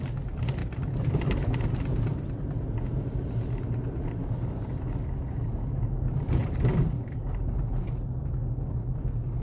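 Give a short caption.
Vehicle travelling along a rough road: a steady low rumble of engine and road noise, with several short jolts or knocks as it goes over bumps.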